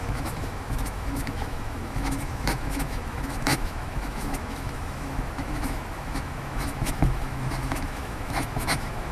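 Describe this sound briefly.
A fine-tipped pen writing cursive on lined notebook paper: quiet scratching of the pen strokes, with many short ticks spaced unevenly as the letters are formed.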